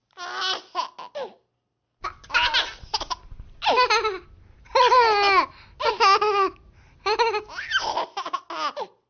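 A baby laughing in a string of short, high-pitched bursts of giggles.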